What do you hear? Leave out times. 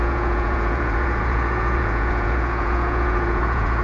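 Zetor Proxima 65 tractor's diesel engine running steadily at a constant speed, with a deep hum and a steady tone above it.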